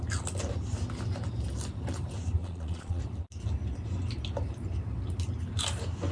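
Close-miked eating: crunching bites into crisp hollow golgappa (pani puri) shells filled with yogurt, and wet chewing, as scattered short crackles over a steady low hum.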